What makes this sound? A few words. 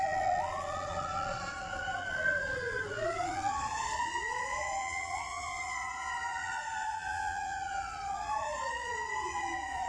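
siren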